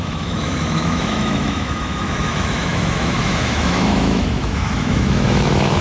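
Street traffic dominated by the low rumble of a heavy vehicle's engine, with the noise swelling to a peak about three and a half to five and a half seconds in as a vehicle passes.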